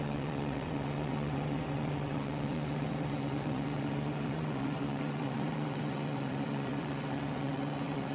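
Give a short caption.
Candy front-loading washing machine in a high-speed spin, set to 1600 rpm: a steady hum and whine from the motor and spinning drum.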